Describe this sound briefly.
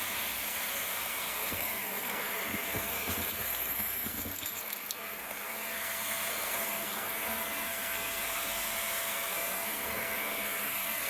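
Upright vacuum cleaner running steadily, its hose wand drawn along the carpet edge to suck up cat litter and pet dander, with a steady whine over the rush of air.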